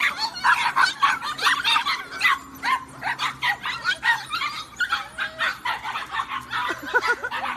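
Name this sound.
puppy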